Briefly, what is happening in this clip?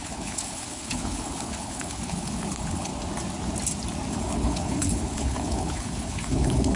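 Heavy rain falling steadily.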